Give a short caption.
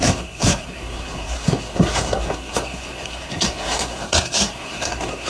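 Serrated tanto knife blade cutting through nylon seatbelt webbing: about eight short, sharp snips and rasps as each cut goes through, spread unevenly.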